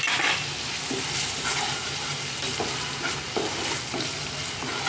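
Wooden spatula stirring onion paste in a non-stick frying pan while it sizzles in hot oil. A few sharp clicks just after the start are the loudest sounds, followed by a steady hiss and soft scrapes.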